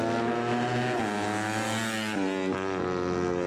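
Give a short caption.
Two-stroke 125 cc underbone race motorcycles lapping a circuit.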